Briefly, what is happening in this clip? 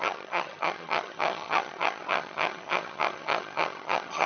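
Puffing Billy NA class 2-6-2T steam locomotive 8A working hard up a steep grade with a fully loaded train.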